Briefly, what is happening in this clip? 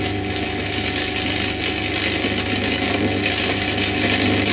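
High-voltage arcing across a bug zapper grid powered by a microwave oven transformer, burning through an object resting on the wires: a sizzling, crackling buzz over a low transformer hum.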